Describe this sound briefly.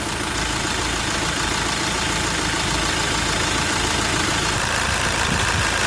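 Mahindra Scorpio's mHawk diesel engine idling steadily under an open bonnet, in several short recordings joined by brief fades: its idle before and after an injector-cleaning diesel purge. The owner holds that after the purge the rattling 'kadkad' clatter is gone from the idle.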